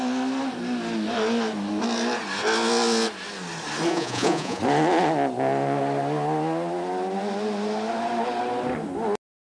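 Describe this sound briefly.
Rally car engine running hard, its pitch repeatedly rising as it revs up and dropping sharply at each gear change or lift.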